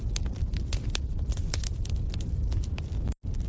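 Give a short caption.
Wood fire crackling in a fireplace: dense irregular snaps over a low rumble.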